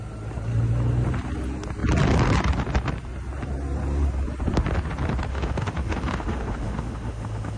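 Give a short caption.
Motorcycle engine running at a steady cruise with wind on the microphone.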